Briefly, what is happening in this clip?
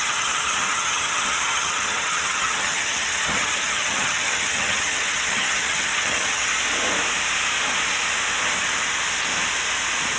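Steady hiss of steam in the cab of a narrow-gauge K-36 2-8-2 steam locomotive, with no exhaust beat and a few faint knocks.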